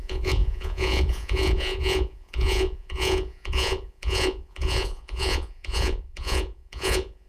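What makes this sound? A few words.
metal file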